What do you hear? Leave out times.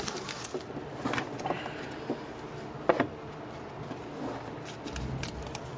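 Trading cards and foil card packs being handled on a table: rustling and crinkling in a few short spells.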